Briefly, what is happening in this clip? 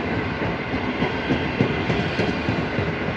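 Passenger coaches of a locomotive-hauled train rolling past at speed, a steady dense noise of wheels on rails.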